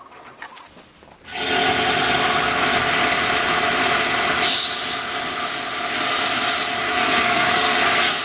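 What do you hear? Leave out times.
Belt grinder running while a small wooden block is sanded against its abrasive belt, a loud steady grinding with a few held whining tones.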